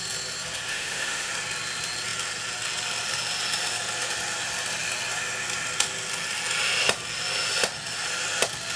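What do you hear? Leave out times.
Small electric motor and gear train of a 1960s Nomura Charley Weaver Bartender battery-operated tin toy running with a steady whir as it shakes and pours.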